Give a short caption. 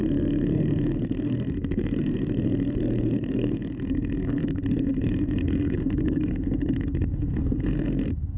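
Yamaha XMAX 300 scooter's single-cylinder engine idling steadily while the scooter stands still.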